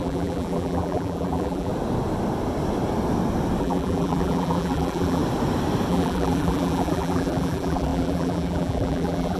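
Ocean surf: waves breaking and washing up the beach in a steady rush of noise that swells a little in the middle.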